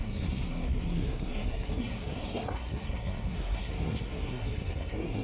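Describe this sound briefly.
Crickets chirping in a steady, pulsing high trill over a low, even background rumble.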